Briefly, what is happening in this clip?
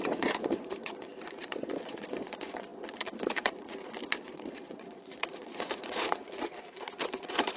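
Unpacking a new car radiator.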